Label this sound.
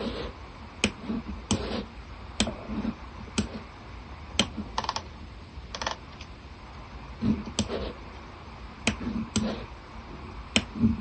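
computer controls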